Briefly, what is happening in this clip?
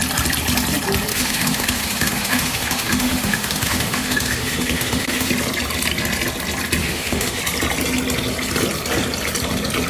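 Water running steadily into a bathtub, with a bath bomb foaming in it.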